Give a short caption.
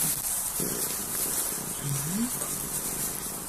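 Domestic cat purring softly in low, fast pulses while its bandaged paw is handled.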